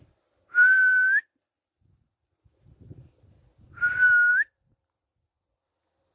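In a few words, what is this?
whistle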